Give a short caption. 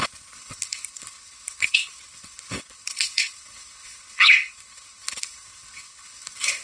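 Budgerigars giving sparse short chirps and a few quick falling squeaks.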